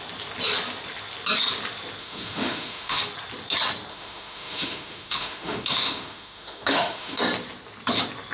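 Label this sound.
wok stirring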